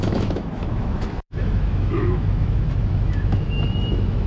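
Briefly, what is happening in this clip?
Street traffic noise with a car engine running close by, and scattered clicks and knocks.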